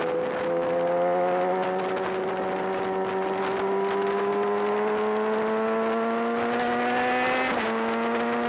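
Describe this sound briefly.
BMW S1000RR superbike's inline-four engine running hard around a circuit. Its pitch climbs and falls in long sweeps.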